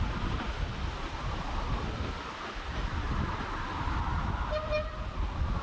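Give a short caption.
Steady low rumble of a train on the move.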